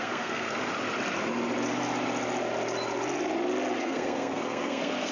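Off-road race truck's engine running at low speed as it rolls up onto the finish ramp, its pitch rising briefly about three seconds in.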